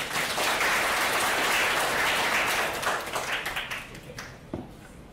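Audience applauding, loud for about three seconds and then dying away, with a few last scattered claps near the end.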